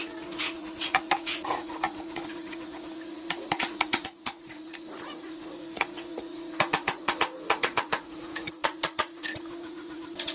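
Wooden cabinet door and frame pieces being handled and set down: scattered clicks and light wooden knocks in clusters, over a steady hum.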